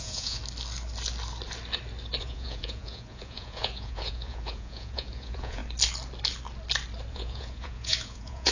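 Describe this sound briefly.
Close-miked eating: chewing and crunching of rice mixed with snow-crab roe and seasoned laver, heard as many short, irregular crunches and clicks over a low steady hum.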